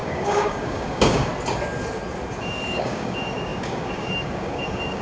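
Toyota forklift's reversing alarm beeping four times, evenly spaced, in the second half, after a sharp knock about half a second in, over steady background noise.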